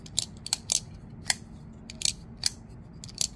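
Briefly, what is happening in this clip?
Vosteed Morel button-lock folding knife being swung open and shut by hand.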